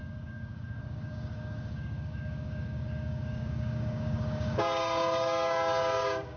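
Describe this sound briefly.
Diesel freight locomotive approaching a grade crossing, its engine rumble building.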